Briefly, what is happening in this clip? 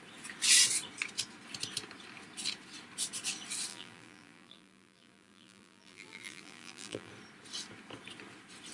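Hands handling a paper card and threading ribbon through it.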